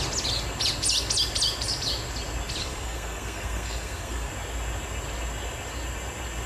Cicadas cry, Frogs chirping, Bird sounds
Zoom H2n MS+XY
Puli Township, 桃米巷16號